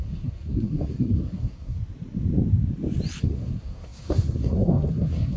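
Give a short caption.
Wind buffeting the microphone in uneven gusts.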